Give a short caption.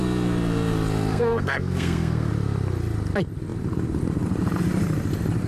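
A Yamaha R15's single-cylinder engine heard from the rider's seat with wind noise, its pitch falling steadily as the motorcycle slows.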